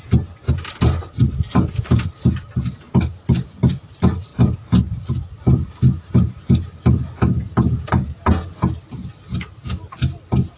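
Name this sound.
boat engine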